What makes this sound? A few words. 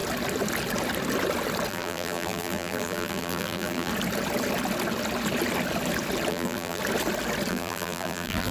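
water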